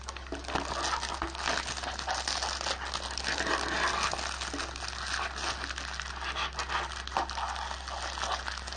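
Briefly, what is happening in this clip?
Plastic DVD case being handled.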